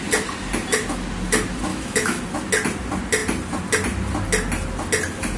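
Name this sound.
AED metronome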